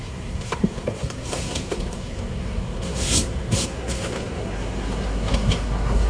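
Hands handling a TV circuit board and multimeter test leads on a workbench: scattered light clicks and taps, then two short scraping rustles about three and three and a half seconds in as the board is moved.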